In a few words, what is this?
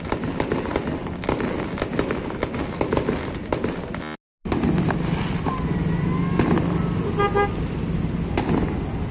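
fireworks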